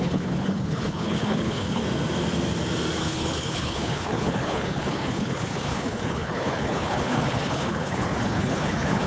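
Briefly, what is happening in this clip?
Steady city road traffic: the engines of passing cars and taxis running, one after another.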